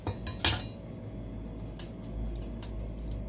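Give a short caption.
Chef's knife chopping celery leaves and stems on a wooden cutting board: irregular sharp knocks of the blade on the board.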